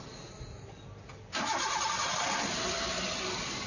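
Maruti Suzuki Wagon R's 16-valve petrol engine cranked by the starter and catching quickly about one and a half seconds in, running fast for about a second, then settling to a steady idle. It is a prompt start now that a loose connection, which had cut voltage to the ignition and left the engine cranking without firing, has been repaired.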